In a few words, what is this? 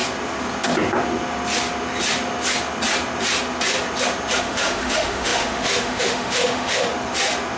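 fish scaler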